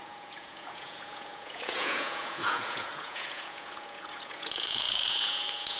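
Pool water lapping and splashing as a dolphin swims up to the pool wall, over a faint steady hum; a louder rushing splash comes about four and a half seconds in, followed by a couple of sharp clicks.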